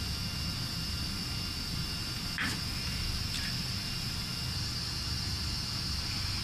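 Steady fan hum and hiss with a thin high whine from a desktop computer starting up, broken by a single sharp click about two seconds in.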